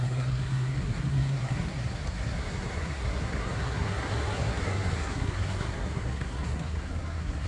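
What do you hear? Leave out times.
Road traffic and car engine noise.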